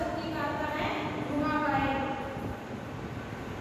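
A woman speaking in Hindi over a steady low background rumble.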